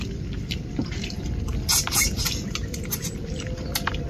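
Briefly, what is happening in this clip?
People eating a meal with chopsticks: chewing, with scattered light clicks of chopsticks against bowls, over a steady low rumble.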